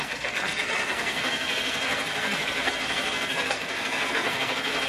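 Brother multi-needle embroidery machine stitching steadily, a fast even needle clatter with a constant whirring hum.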